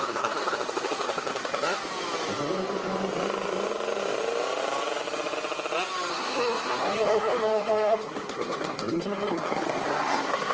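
Drag-racing underbone motorcycle engine with a dual exhaust, being revved on the stand: the revs sweep up and fall back several times.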